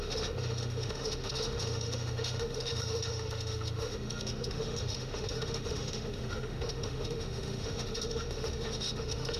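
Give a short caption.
Polaris RZR RS1 side-by-side's engine running steadily under way on a rough trail, with constant rattling and clatter from the machine and the trail surface.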